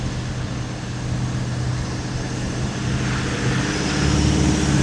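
Four-wheel-drive vehicle's engine running steadily as it drives, growing louder about three seconds in.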